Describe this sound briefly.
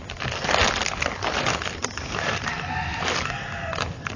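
Plastic courier mailer crinkling and crackling as hands squeeze, pull and tear it open.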